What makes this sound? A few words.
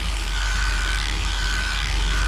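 hair clipper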